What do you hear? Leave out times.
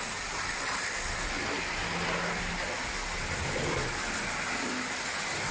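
Tinplate O-gauge toy trains, including a tin Brno tram, running on tinplate track: a steady rattling rumble of wheels and motors on the tin rails.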